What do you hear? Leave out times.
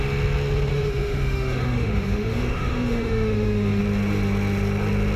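KTM 690 Duke's single-cylinder engine running hard on track, its pitch rising and dipping several times with throttle and gear changes through the corners, over steady wind noise.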